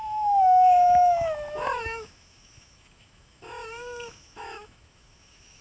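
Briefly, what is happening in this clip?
A cat meowing: a short rising call.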